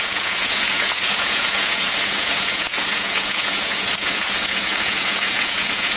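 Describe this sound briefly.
Small fish and sliced onions sizzling in hot oil in an aluminium wok, a steady hiss.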